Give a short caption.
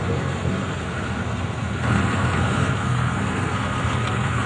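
Water splashing and lapping against a boat hull.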